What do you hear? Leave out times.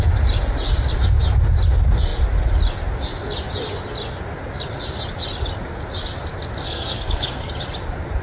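Small songbirds chirping and singing, short high notes repeating over and over, faint.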